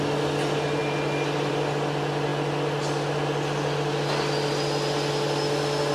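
Vacuum pump of an oil purifier running steadily under vacuum, an even motor hum. A faint high whistle comes in about two-thirds of the way through.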